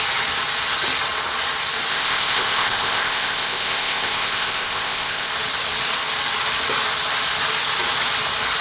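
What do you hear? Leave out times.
Pork ribs sizzling steadily as they stir-fry in oil in a deep pan, being turned with a spatula.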